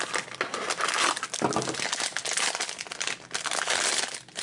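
Small cardboard blind box being opened by hand and the foil blind bag inside crinkling as it is pulled out and handled.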